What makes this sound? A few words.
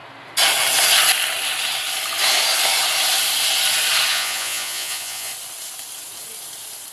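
frying egg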